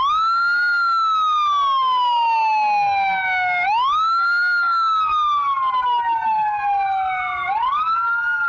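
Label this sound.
siren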